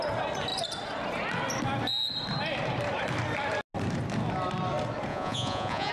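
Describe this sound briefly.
A basketball being dribbled on a hardwood gym floor, with shouting voices of players and spectators echoing in the gym.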